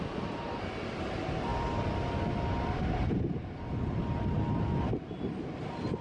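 Airbus A330neo's Rolls-Royce Trent 7000 jet engines at takeoff thrust, a loud steady jet roar from behind the aircraft as it begins its takeoff roll, with jet blast gusting across the microphone.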